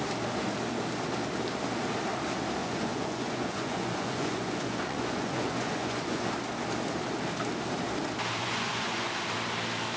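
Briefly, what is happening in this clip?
Cut sugarcane stalks tumbling along a sugar mill's feed conveyor, making a loud, steady rushing clatter.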